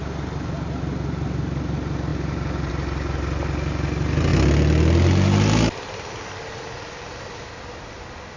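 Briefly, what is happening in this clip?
A motor vehicle's engine running steadily.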